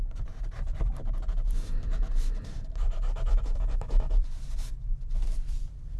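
Felt-tip pen scratching across the paper of an art journal page in runs of short strokes with brief pauses, over a steady low hum.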